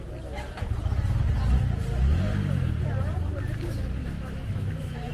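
Busy market street: passersby talking close by, over the low rumble of a motor vehicle, loudest about two seconds in.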